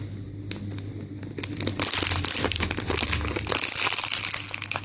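Clear plastic packaging bag crinkling as a bagged foam squishy is handled and squeezed, with two louder bursts of rustling about two and four seconds in.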